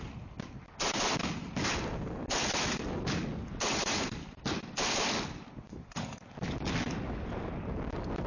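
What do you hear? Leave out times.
AR-15 rifle fired again and again in quick pairs of shots, a double-tap drill.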